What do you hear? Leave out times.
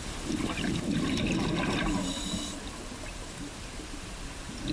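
Scuba diver breathing through a regulator underwater.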